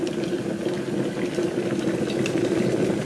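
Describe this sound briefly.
Stainless electric kettle heating water, its rumbling hiss growing steadily louder as it nears the boil.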